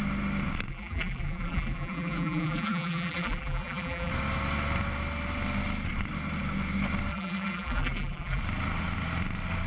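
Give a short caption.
Motor vehicle engine running under way along a road, its note sliding up and down and easing off briefly a few times, with road and wind noise.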